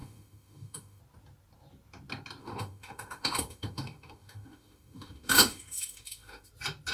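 Quick metallic clicks and clinks of a self-adjusting universal wrench working a nut on a bolt, with a louder metal clatter about five seconds in.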